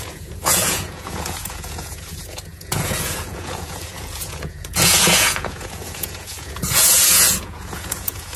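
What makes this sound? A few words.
gym chalk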